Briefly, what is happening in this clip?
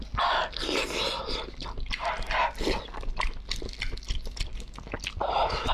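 Close-miked eating sounds: wet lip smacks, sucking and chewing on soft, fatty steamed fish.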